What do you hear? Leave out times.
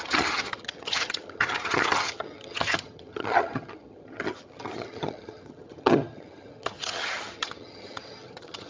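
A sealed hockey card box being opened by hand and its foil card packs handled: irregular crinkling and crackling of plastic wrap and foil wrappers.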